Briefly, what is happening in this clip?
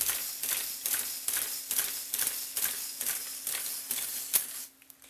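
A motor-driven Lego Technic robot hopping on a desk.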